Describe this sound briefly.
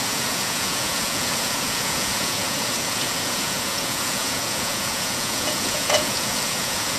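A steady rushing hiss.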